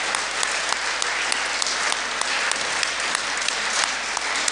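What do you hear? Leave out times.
Audience applauding.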